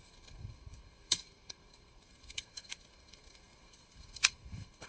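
Small plastic parts of a Zoom H3-VR recorder's casing being handled and worked apart by hand. It gives a handful of irregular sharp clicks, the strongest about one and a half seconds in and near the end, with a few soft low bumps of the body being turned in the hands.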